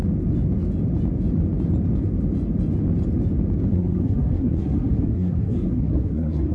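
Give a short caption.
Jet airliner cabin noise: a steady, loud, low rumble of engines and airflow with no change in level.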